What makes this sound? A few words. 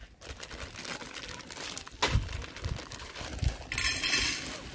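plastic packet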